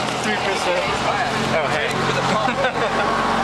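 Several people chatting and calling out over a steady low hum, like a motor idling.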